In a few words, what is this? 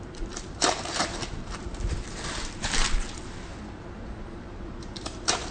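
card pack wrapper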